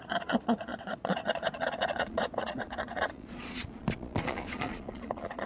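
A thin metal blade scraping quickly back and forth over a coloured drawing on paper, smoothing out vertical streaks in the colouring. A dense run of scratchy strokes lasts about three seconds, then a handful of separate strokes follow.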